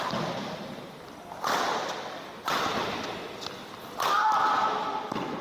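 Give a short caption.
Badminton rally.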